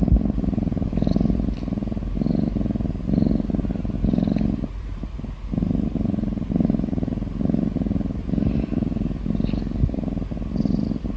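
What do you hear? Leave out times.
Young tabby cat purring steadily at close range: a low rhythmic rumble with a few short breaks, and a few sharp ticks over it.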